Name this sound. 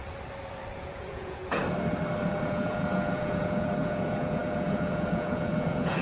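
hoist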